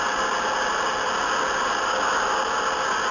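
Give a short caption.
Hair dryer running steadily: a constant rush of air and motor noise with no change in level or pitch.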